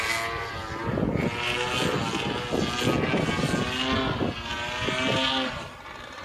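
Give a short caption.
Gas engine and propeller of a 3D aerobatic RC airplane, pitch rising and falling with throttle changes.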